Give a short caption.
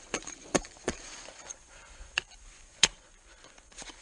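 Ice axes swung into snow-covered ice.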